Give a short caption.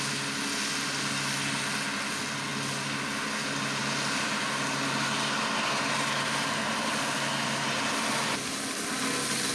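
John Deere 7290R tractor running a KRM grass topper through stubble.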